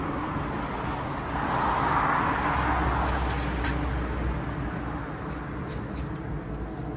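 Outdoor traffic noise: a vehicle goes by on the street, swelling and fading over a few seconds, with a few light clicks near the middle.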